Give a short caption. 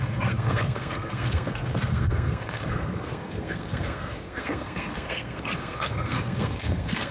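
A dog's sounds as it plays.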